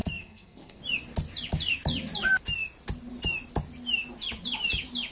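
A stone pestle knocking and grinding on a flat stone slab as garlic is crushed, in a series of sharp knocks about one to two a second. Small birds chirp throughout in short, falling chirps.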